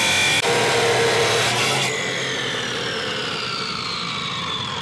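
DeWalt abrasive chop saw cutting through steel tube, with a loud grinding screech that ends about two seconds in. The motor then winds down with a slowly falling whine.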